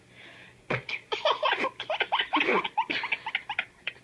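An infant giggling in quick bursts of laughter, starting about a second in.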